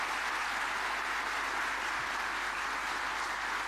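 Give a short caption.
An audience applauding.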